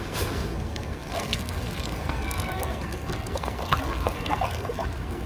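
River water trickling and splashing, with many small irregular splashes over a steady low rumble.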